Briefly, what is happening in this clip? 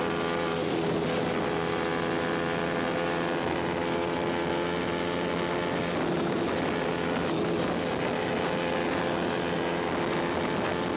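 Motorcycle engine running on the move, heard from on board.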